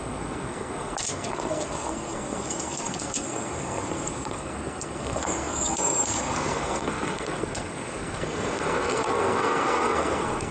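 Scattered light clicks and ticks over a faint steady high hiss, with a soft swell of noise near the end.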